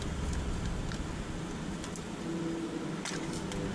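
Small plastic clicks and taps from a car side-mirror assembly being worked apart by hand with a screwdriver, the sharpest click a little over three seconds in, over a low steady rumble.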